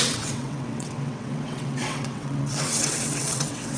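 Close mouth and breath sounds of someone eating a hot spicy braised chicken wing held in the fingers: a few short hissy bursts over a steady low hum.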